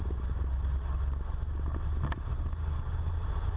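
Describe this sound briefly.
Twin Eurojet EJ200 turbofans of a Eurofighter Typhoon at take-off power, heard from inside the cockpit: a loud, steady, deep rumble with a hiss over it through the take-off roll and lift-off.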